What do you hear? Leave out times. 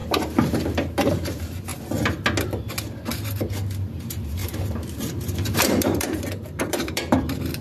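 Irregular metallic clinks, knocks and scrapes of tools and parts being handled under a car, over a low steady hum.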